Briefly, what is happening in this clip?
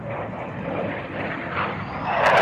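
F-35B Lightning II's single F135 turbofan jet engine during flybys.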